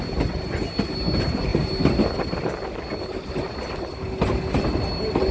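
Passenger train cars rolling on a curve, heard from on board: a steady rumble of the wheels on the rails with scattered clicks, and a thin, steady wheel squeal from the curve.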